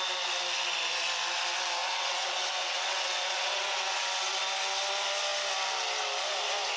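Dodge Ram pickup's Cummins inline-six diesel engine held wide open while pulling a weight-transfer sled, a steady high-revving note that wavers slightly in pitch near the end.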